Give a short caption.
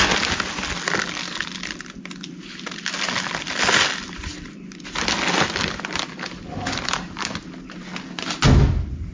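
A bag of rust flakes and grit cleaned out of a corroded fuel tank, handled and crinkling.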